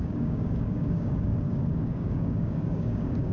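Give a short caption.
Car driving along a snowy road, heard from inside the cabin: a steady low engine and tyre rumble.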